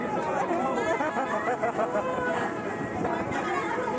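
Several people chattering at once in a passenger boat cabin, their voices overlapping, over a low steady engine hum.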